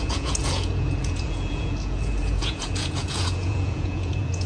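Serrated kitchen knife scoring slits into raw chicken legs: faint scattered scrapes and small clicks, over a low steady hum.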